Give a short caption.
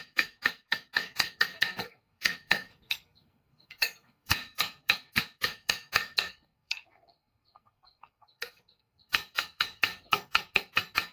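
Hand hammer forging a hot rubber-tapping knife blade on a steel plate.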